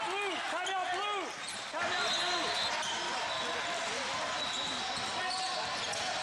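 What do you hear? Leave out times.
Indoor basketball game sounds: a basketball bouncing and sneakers squeaking on the court, with high squeaks recurring throughout. Many indistinct voices of players and onlookers echo in a large hall.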